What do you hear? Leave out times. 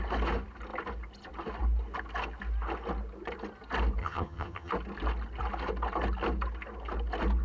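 Water splashing and slapping against the hull of a small sailing dinghy under way on choppy water, with irregular knocks from the hull and rigging over a steady low rumble.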